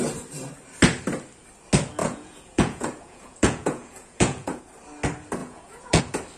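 Netball thrown against a hard surface and caught, over and over: a sharp smack about every second, often followed by a softer slap.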